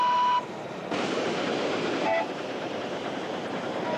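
Whistle of a ride-on live steam miniature locomotive: a steady blast that stops about half a second in, then a brief toot at a different pitch about two seconds in, over a steady hiss of escaping steam.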